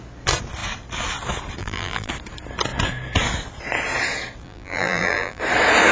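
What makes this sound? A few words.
breathing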